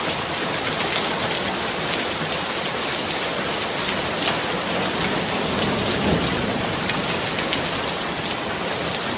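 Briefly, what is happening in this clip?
Steady rain falling: an even hiss with faint scattered ticks of drops.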